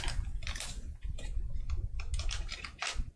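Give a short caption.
Typing on a computer keyboard: irregular, quick keystroke clicks over a low steady hum.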